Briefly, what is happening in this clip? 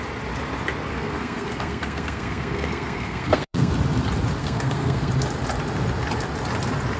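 Rain falling steadily: an even hiss dotted with many small raindrop ticks.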